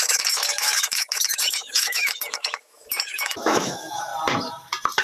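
Clinking and rattling handling noise for about three seconds, then a metal spoon scraping and stirring sliced onions frying in oil in a metal pot, with the sizzle of the oil.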